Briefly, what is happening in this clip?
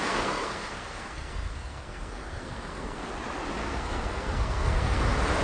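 Small waves breaking and washing up a sandy shore.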